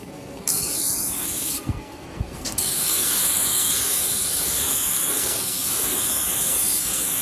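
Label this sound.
spray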